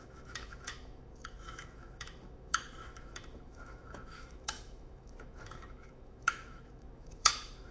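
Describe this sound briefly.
Knife and fork scraping and clinking against a plate as a steak is cut, with several sharper clinks scattered through.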